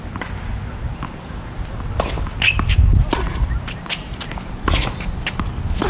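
Tennis balls struck by rackets and bouncing on a hard court: a series of sharp pops and knocks at uneven intervals, the loudest about five and a half seconds in, over a low rumble.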